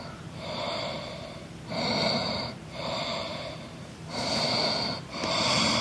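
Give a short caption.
A person breathing heavily close to the microphone.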